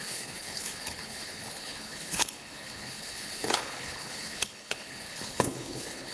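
Automatic through-hole component insertion machine running with a steady hum, broken by about five sharp, irregularly spaced clicks from its mechanism in the second half.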